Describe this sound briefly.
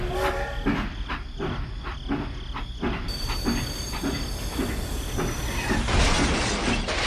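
Three brief whooshes.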